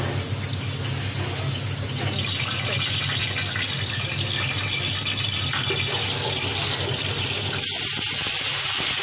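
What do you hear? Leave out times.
Water being poured into a steel pot of hot oil and cumin seeds.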